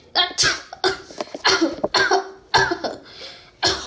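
A person sneezing and coughing repeatedly, about seven loud bursts in quick succession, roughly half a second apart.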